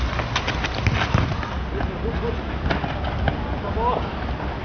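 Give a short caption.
Football kickabout on a dirt pitch: players' voices calling at a distance.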